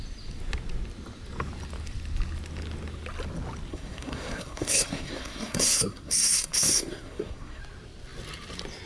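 Spinning reel being cranked as line is retrieved, its gears giving a fine, steady ticking. About halfway through come four or five short, louder rustling bursts.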